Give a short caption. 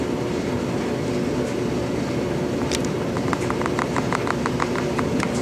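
A machine's steady hum with a couple of fixed tones.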